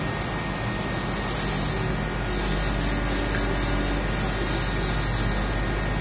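Steady hiss over a low hum, with a brighter high-pitched hiss that comes in about a second in and stops at the end. A faint steady tone sounds in the middle for just over a second.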